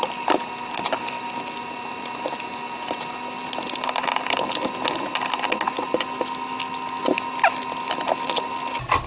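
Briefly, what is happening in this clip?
Plastic case of a Samsung SmartThings Hub V2 being handled and pried at with a plastic pry tool: scattered sharp clicks and taps.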